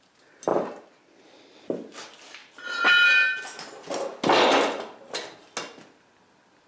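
Metal clanks and knocks from a pipe wrench with a long steel pipe lever being forced against the stuck threaded cap of an old hydraulic ram. A short ringing metallic squeal comes about two and a half seconds in, a louder clatter about a second later, then a few lighter clicks.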